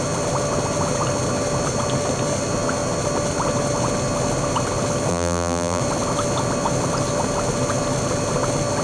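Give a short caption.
Small gear pump circulating water into a stainless steel bowl: a steady bubbling, splashing stream, the pump pushing liquid and air alternately.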